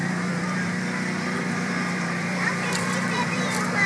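A steady low mechanical hum that holds level throughout, with faint voices in the background.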